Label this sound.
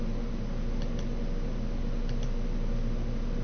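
computer mouse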